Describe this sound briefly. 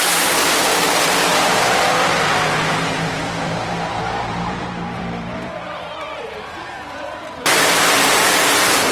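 Supercharged nitro-burning funny car V8 engines running loud in a series of cut-together clips.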